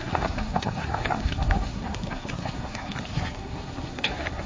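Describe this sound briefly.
Oxtail stew bubbling in an open cast-iron potjie over coals, full of small pops and ticks, as potatoes are laid into the liquid. A few sharp knocks stand out.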